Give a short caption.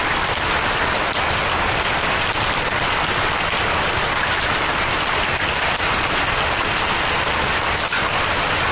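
Heavy rain falling steadily: a dense, even hiss with frequent sharp ticks of single drops.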